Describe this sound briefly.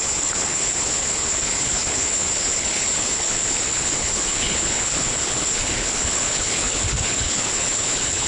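Rain-forest insect drone: a steady high-pitched buzz over a soft hiss of forest ambience.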